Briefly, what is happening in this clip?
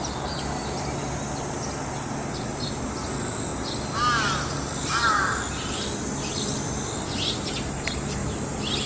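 Red-rumped swallows calling.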